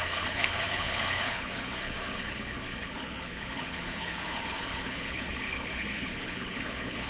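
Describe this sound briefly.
Side-by-side UTV's engine running under way on a rough dirt trail.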